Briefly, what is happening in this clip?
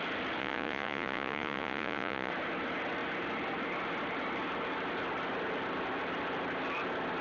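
Perkins 6354 turbocharged six-cylinder diesel engine on a generator set being started.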